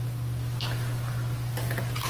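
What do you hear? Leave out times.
A few sharp light clicks and taps of objects handled on a desk as a painting board is picked up, over a steady low hum.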